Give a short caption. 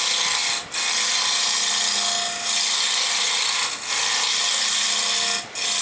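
Homemade carbide-insert turning tool cutting a block of wood spinning on a wood lathe, rounding it.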